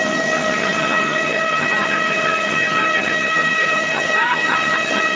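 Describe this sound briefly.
Steady high-pitched turbine whine over a loud hiss from a parked jet airliner, with a few faint voices.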